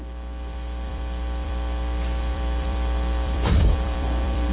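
Steady electrical mains hum with its overtones, slowly growing louder, with one brief thump a little over halfway through.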